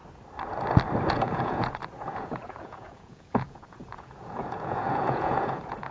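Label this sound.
kayak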